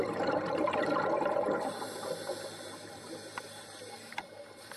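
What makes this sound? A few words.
bubbles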